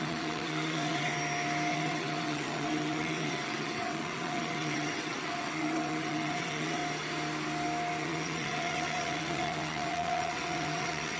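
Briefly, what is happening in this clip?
Vacuum motor of rug-cleaning equipment running steadily, a constant hum and whine over a rushing of air.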